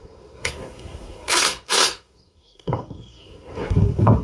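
Wooden 2x4 pieces being handled and flipped over: a light click, then two sharp, short wooden clatters about half a second apart, and a few duller thumps of wood being set down near the end.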